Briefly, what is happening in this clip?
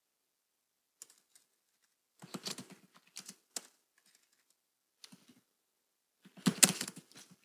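Computer keyboard typing.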